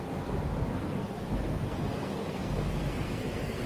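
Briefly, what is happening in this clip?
Tour boat under way on a river: a steady engine rumble mixed with wind and water noise.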